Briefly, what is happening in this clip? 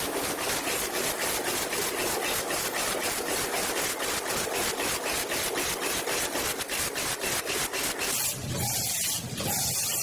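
Automatic packing machinery on a compressed-biscuit line running.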